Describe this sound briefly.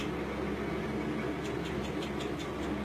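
Roller coaster car climbing a chain lift hill, played through a TV's speakers.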